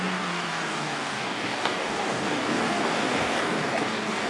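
UAZ off-road jeep driving up a snowy road and pulling up: engine running and tyres rushing over the snow, getting a little louder as it comes close.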